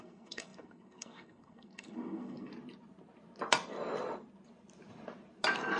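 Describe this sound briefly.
Metal baby spoon clinking and scraping against a plastic divided plate in four short bursts.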